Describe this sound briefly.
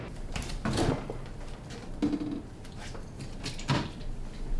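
A series of household knocks and clunks as a door and a refrigerator door are opened and a plastic drink bottle is taken out and handled.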